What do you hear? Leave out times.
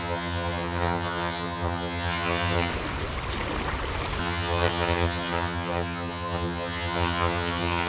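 Steady wash of sea water with a low rumble underneath, rising and falling a little but never stopping.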